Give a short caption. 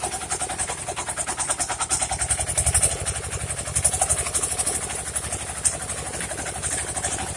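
Mini tractor engine running steadily, pulling a plough through the soil, with a low, fast, even beat.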